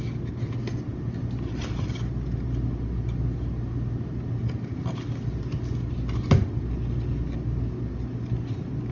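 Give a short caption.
Paper cards and tissue paper being handled, giving a few short, faint scratchy rustles over a steady low hum.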